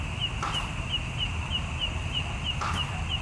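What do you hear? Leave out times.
A small animal chirping steadily.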